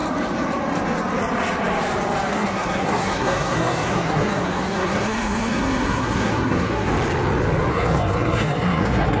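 Military jet aircraft flying past with a loud, steady engine roar. The roar has a sweeping, phasing sound that falls in pitch toward the middle and then rises again as the jet passes.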